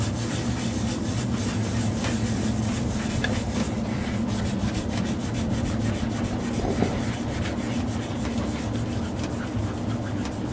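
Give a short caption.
Hand scrubbing the oxidized paint of an engine's valve cover in rapid back-and-forth strokes, a steady rasping rub.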